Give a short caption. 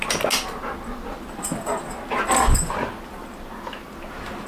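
Pet dogs playing: a string of short dog noises and scuffles.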